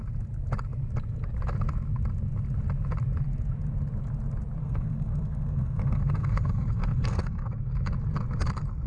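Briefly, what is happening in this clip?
Schwinn pet bike trailer rolling along a paved street: a steady low rumble from its wheels and frame, with several sharp knocks as it jolts over bumps.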